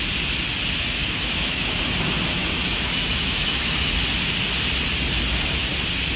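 Steady rushing background noise of a factory hall, like a large fan running, with no distinct knocks.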